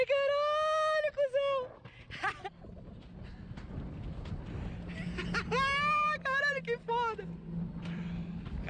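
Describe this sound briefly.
A man on an alpine coaster sled lets out four drawn-out, sliding whoops of excitement.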